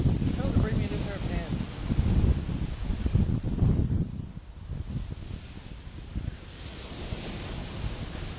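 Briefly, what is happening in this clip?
Ocean surf breaking and washing up a sandy beach.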